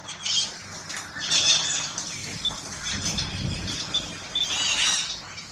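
Outdoor ambience of scattered short, high-pitched chirps and squeaks, with a low rumble about three to three and a half seconds in.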